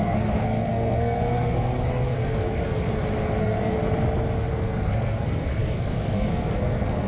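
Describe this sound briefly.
Motorcycle engine pulling along the road.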